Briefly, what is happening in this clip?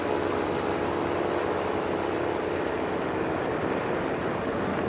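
Paramotor engine and propeller running steadily in flight, a constant drone with rushing air over the microphone.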